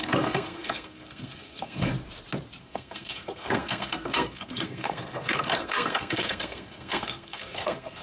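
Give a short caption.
Irregular metallic clinks, knocks and light scrapes as a turbocharger is worked free and lifted out of a van's diesel engine bay by hand, its metal housing bumping against the surrounding pipes and brackets.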